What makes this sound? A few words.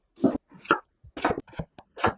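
knife chopping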